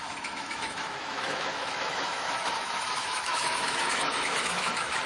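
Lionel O-scale Thomas the Tank Engine toy locomotive running on three-rail tubular track, pulling two coaches. Its electric motor gives a steady whine over the rattle of wheels on the rails, growing a little louder as the train comes near.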